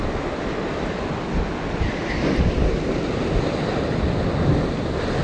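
Ocean surf breaking and washing over lava rocks, a steady rushing roar, with wind buffeting the microphone.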